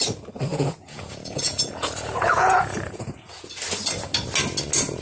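French Bulldog whining and grunting in frustration at a female in heat kept on the other side of a gate, with a higher pitched whine about halfway through. Several sharp clicks come in the second half.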